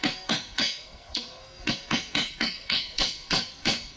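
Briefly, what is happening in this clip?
Hammering something in to fasten it.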